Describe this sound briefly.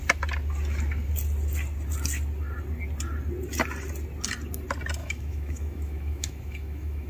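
Light clicks, snaps and rustles of chilli plants being handled and chillies picked by hand into a small woven basket, over a steady low rumble.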